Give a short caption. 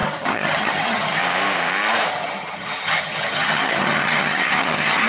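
Honda dirt bike engine revving up and dropping back again and again as the rider accelerates and shifts through the gears.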